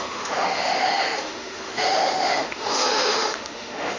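A person sniffing and breathing close to the microphone, three soft breaths over a few seconds.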